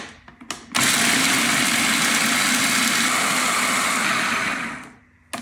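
Food processor with an S-shaped blade grinding walnuts, pumpkin seeds and cocoa: a few plastic clicks as the lid is locked, then the motor starts about half a second in and runs steadily for about four seconds before winding down. More clicks follow near the end.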